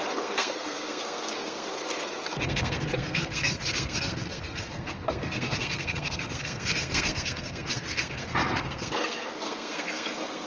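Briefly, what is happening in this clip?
Hand sanding and rubbing on a Jeep Wrangler's front fender, scuffing the bare repair area to prepare it for body filler. It comes in several stretches of steady scratchy rubbing that change abruptly at cuts.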